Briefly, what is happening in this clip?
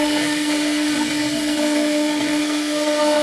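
CNC router spindle whining at a steady high pitch while its bit carves into a wooden panel.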